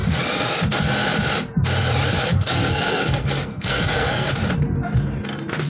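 Cordless drill spinning the threaded screw of a homemade rebar bar clamp through a socket, in three runs of about two seconds with brief stops between. It stops about four and a half seconds in.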